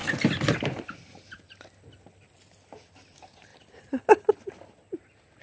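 A brief rushing hiss of a water-blaster squirt gun being fired, lasting about a second. About four seconds in, a few short clucks come from chickens.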